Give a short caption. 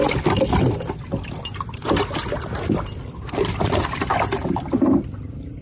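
Water splashing and sloshing around a small boat, in irregular bursts.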